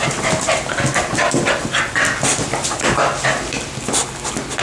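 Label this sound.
dog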